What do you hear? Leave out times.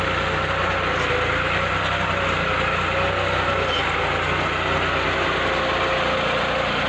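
New Holland 3630 TX Super tractor's three-cylinder diesel engine running steadily under load while pulling a tine cultivator deep through the soil.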